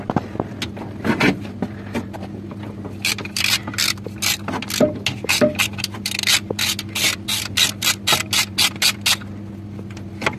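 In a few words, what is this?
ratchet wrench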